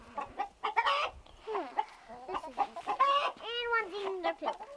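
A flock of backyard hens clucking and squawking, short calls overlapping one after another, as they crowd in to be fed worms.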